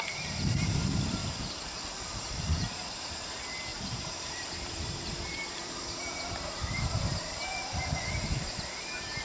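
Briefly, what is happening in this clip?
Night-time outdoor ambience: insects chirring steadily, with scattered short chirps. Several brief low rumbles come and go.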